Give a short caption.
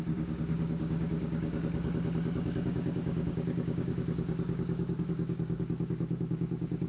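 Kawasaki Ninja 250 FI's parallel-twin engine through a Pro Liner aftermarket slip-on exhaust, idling steadily.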